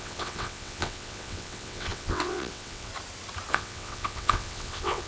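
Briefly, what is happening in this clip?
Eight-day-old kittens nursing: soft clicking suckling noises.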